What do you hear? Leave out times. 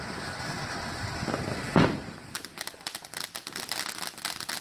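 Ground fountain firework hissing as it sprays sparks.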